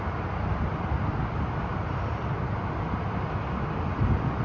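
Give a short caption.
Steady hum of distant freeway traffic, with wind buffeting the microphone in uneven low rumbles.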